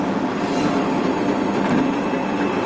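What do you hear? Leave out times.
Milling machine running.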